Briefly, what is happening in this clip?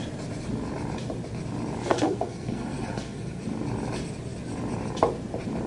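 A domestic cat purring steadily close to the microphone, with pencil scratching on paper and a few short clicks.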